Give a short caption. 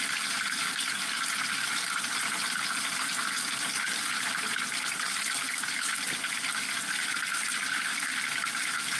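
Hot oil sizzling steadily around whole dorado fish deep-frying in a pan, a dense hiss full of fine crackles.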